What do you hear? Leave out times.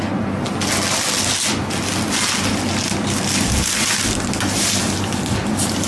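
Chiffon saree fabric rustling as it is handled and unfolded on a table: a run of soft swishes.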